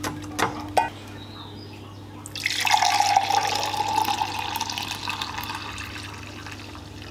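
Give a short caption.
Beetroot juice poured from a bowl into a glass jug.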